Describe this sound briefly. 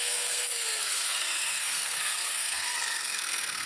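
Evolution R210SMS sliding mitre saw's 1500 W motor running at full speed with a steady whine as its 210 mm blade cuts a slice off a length of timber.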